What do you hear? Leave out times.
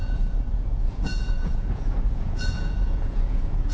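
Narrow-gauge steam tank locomotive 99 2321 (Molli) running along a street.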